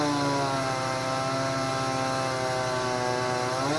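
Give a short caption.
A small engine running steadily at high speed.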